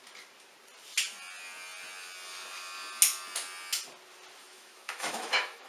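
Electric hair clippers switched on with a click about a second in and buzzing steadily for about three seconds. A sharp click comes partway through, and the clippers are then switched off. A short handling rustle follows near the end.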